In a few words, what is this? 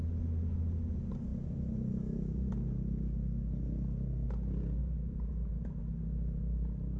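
tennis ball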